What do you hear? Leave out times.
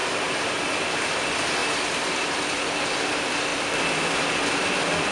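Interior noise of a Scania K230UB single-deck bus under way: its Scania DC9 diesel engine running, with steady road and air-conditioning noise in the passenger saloon.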